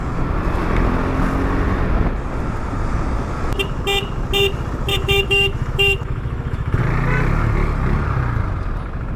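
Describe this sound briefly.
KTM RC 390's single-cylinder engine pulling through the gears in traffic, its revs rising and dropping again and again, over a steady low rumble of wind and road.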